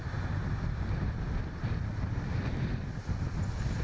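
Strong wind buffeting the microphone over rough sea breaking along a seawall: a steady rushing noise with a heavy low rumble.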